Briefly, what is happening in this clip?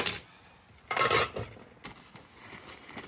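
A click.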